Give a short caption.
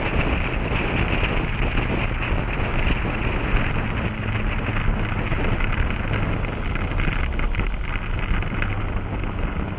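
Motorcycle on the move, heavy wind buffeting the microphone over the steady engine note, which shifts pitch a few times as the speed changes.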